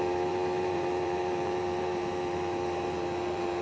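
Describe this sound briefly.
Motorcycle engine held at steady high revs on the road, one strong hum whose pitch creeps slowly upward, over a steady hiss of wind and road noise.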